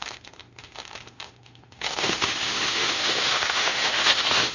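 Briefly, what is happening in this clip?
Crinkling of a clear cellophane bag of foil-wrapped chocolate hearts being handled and opened by hand. It comes in two spells.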